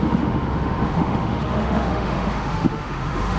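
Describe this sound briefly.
Bulldozer's diesel engine running steadily under work.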